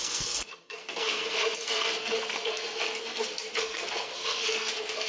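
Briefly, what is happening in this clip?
Spoon stirring a milky mixture in a wok, with repeated clicks and scrapes of metal against the pan over a steady hum.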